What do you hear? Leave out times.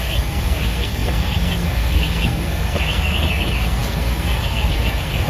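Small birds chirping in short, quick series of high notes over a low, steady rumble.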